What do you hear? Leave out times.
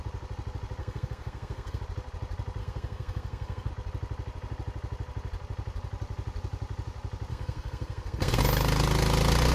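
Viel portable bandsaw mill's engine idling with a fast, even putter.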